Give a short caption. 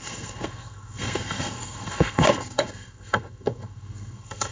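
Scattered sharp clicks and knocks of a screwdriver being twisted and pressed into a plastic trim panel by hand, along with handling bumps, over a faint steady low hum.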